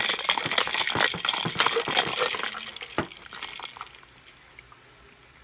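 A straw stirring iced coffee in a cup, with quick clicking and rattling of ice, stopping about three seconds in.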